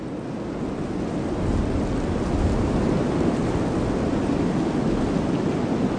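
A steady, low rushing noise that fades in over the first couple of seconds and then holds even.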